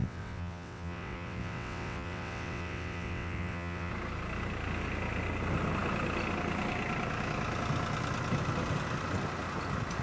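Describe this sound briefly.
Steady wind and small waves washing on a sand shore.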